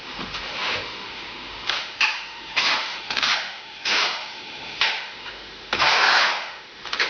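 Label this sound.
trowel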